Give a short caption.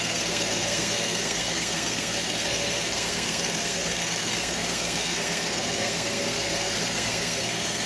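Sawmill engine running steadily.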